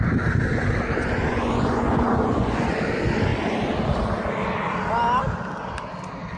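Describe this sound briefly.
A car approaching and passing close by.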